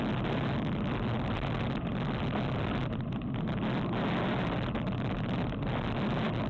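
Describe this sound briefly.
Wind rushing over the camera's microphone while riding a mountain bike fast down a loose gravel track, with scattered clicks and rattles from the bike running over stones.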